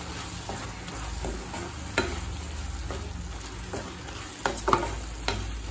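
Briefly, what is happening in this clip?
Onion-tomato masala with ground spices sizzling in a kadai as it is stirred with a spatula, with a few sharp knocks and scrapes of the spatula against the pan. The spices are being fried into the masala until the oil separates.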